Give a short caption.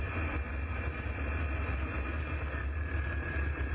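Ultralight aircraft's engine and propeller running steadily in flight, a loud constant drone heard from inside the cockpit.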